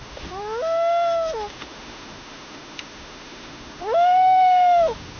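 Common loon calling twice, each call about a second long, rising quickly to a steady pitch and dropping away at the end; the second call is louder.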